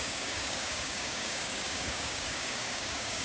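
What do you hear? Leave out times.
Waterfall and rapids: water pouring over rock ledges in a steady rush.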